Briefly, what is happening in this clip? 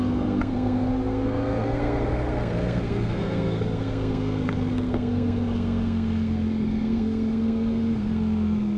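Ducati Panigale V4 engine heard from the rider's seat as the bike pulls away.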